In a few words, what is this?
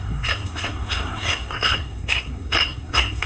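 metal valve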